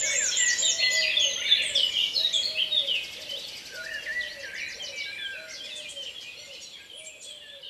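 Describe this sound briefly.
Birdsong ambience: many small birds chirping and trilling.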